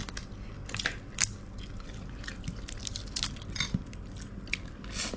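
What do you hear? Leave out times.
Close-up eating sounds: chewing and crunching on fried crab with roe, with many quick, irregular small cracks and clicks as the crab shell is pulled apart by hand. A low steady hum runs underneath.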